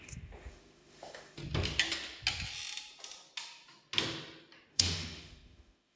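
Laminated wooden wardrobe doors being opened and shut: a string of sharp knocks and bangs, the loudest about five seconds in.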